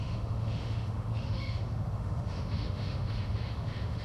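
Recorded bird calls played over a bird-scaring loudspeaker to keep birds off the berry crop: a run of short, harsh squawks one after another. A steady low hum runs underneath.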